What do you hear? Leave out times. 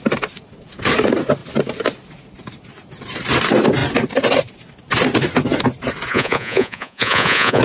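Brown kraft paper bag rustling and crinkling in irregular bursts as gloved hands open and handle it.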